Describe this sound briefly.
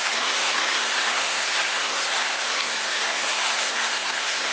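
Hailstorm with heavy rain pelting clay roof tiles and a lawn: a steady, dense hiss with scattered small ticks of stones striking.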